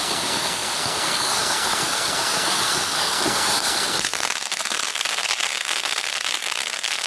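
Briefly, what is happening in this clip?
Crackling fountain firework burning. It starts as a steady hiss of spraying sparks.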